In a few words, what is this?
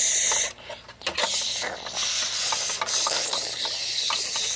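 mouth hiss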